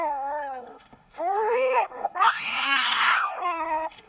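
Swaddled infant crying in several long wails with short breaks between them, the pitch arching up and sliding down in each.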